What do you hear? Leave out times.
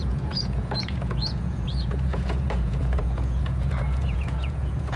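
Newly hatched ducklings peeping.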